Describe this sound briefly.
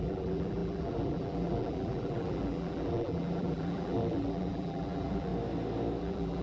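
Boat engine running under way, its note stepping up and down a few times as the throttle changes.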